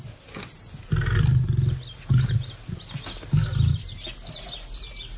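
Lions growling low and rough in four short bouts: one at the start, two around one and a half to two and a half seconds in, and a last one about three and a half seconds in.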